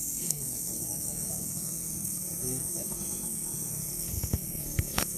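Steady low hum under a constant high-pitched chirring of night insects, with a few sharp light clicks about two-thirds of the way through and one more near the end.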